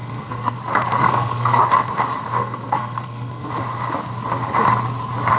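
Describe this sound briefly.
Scattered clicks, knocks and scrapes of objects being handled, over a steady low hum.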